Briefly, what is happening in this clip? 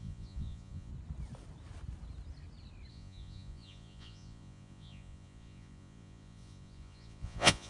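A 5-iron striking a golf ball out of the rough.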